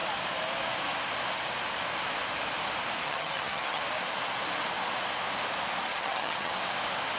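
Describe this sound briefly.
Water pouring over the walls of the 9/11 Memorial reflecting pool into the basin, a steady, unbroken rushing hiss.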